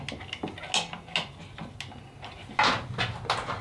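Scattered light clicks and knocks of hands working the plumbing fittings and valve at a wall-mounted water filter, with a sharper click about a second in and a brief louder rustle near the end.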